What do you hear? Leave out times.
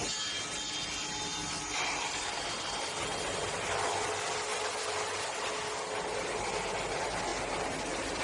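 Industrial wide planer sanding machine (1300 mm working width) running steadily while boards feed through on its conveyor.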